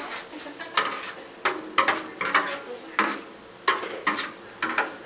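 Kitchenware clattering: a dozen or so irregular sharp clinks and knocks of dishes and metal utensils being handled, some ringing briefly.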